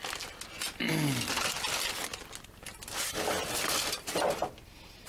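Clear plastic bags of model-kit parts sprues crinkling and rustling as they are handled in a cardboard kit box, with irregular sharp crackles, two of them louder. A short voice sound, falling in pitch, about a second in.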